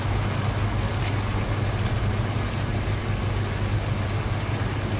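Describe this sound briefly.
Pork belly frying in a pan of adobo sauce: a steady sizzling hiss over a low hum.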